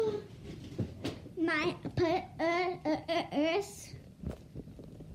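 A young girl's high-pitched voice babbling without clear words, in a quick run of short sounds that rise and fall between about one and a half and three and a half seconds in.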